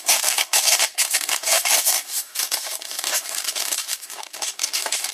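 Hard plastic toy fire engine being worked out of a tight-fitting styrofoam packing tray: dense, irregular scratching and rubbing of foam against plastic.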